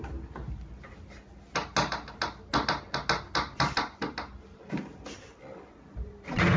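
Wooden lift-top coffee table being worked: a quick run of short wooden clicks and knocks, about three or four a second, as the hinged top and its arms move, then a single heavier wooden knock near the end, the loudest sound.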